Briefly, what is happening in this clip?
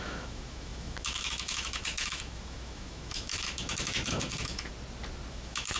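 Typing on a computer keyboard: three runs of quick keystrokes with short pauses between them.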